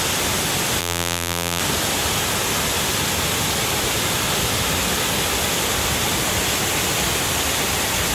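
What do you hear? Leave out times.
Steady rushing of waterfalls pouring into a lake.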